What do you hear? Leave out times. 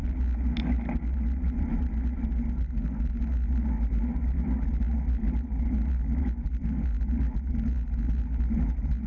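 Wind rushing over the microphone of a camera riding on a racing bicycle, a steady loud low rumble mixed with tyre and road noise.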